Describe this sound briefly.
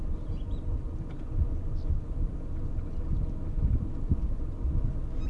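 Bass boat's outboard motor running at low speed as the boat moves off, a steady low rumble.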